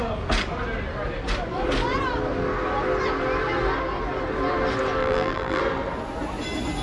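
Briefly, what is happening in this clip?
A narrow-gauge excursion train passing close by.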